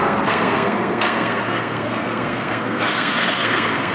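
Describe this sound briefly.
Indoor ice rink noise: skate blades scraping and gliding on the ice over a steady background hum.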